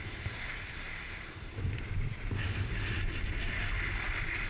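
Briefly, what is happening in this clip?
Skis sliding and scraping over snow during a fast run, with wind rushing over the camera microphone.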